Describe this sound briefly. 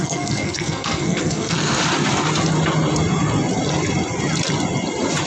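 Steaming water being ladled in a big aluminium cooking pot.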